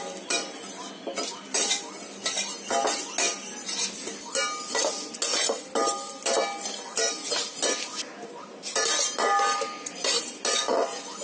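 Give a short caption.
Metal spatula scraping and clinking against a steel frying pan, stirring dry whole spices (cumin, fennel, fenugreek, coriander and mustard seeds) as they are dry-roasted.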